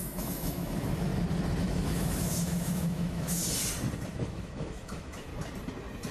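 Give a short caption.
Diesel locomotive passing close by.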